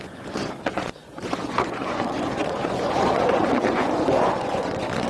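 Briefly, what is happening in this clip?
Skateboard wheels rolling over the bare concrete of an empty swimming pool, a rumble that swells and fades as the board carves, over a steady low hum.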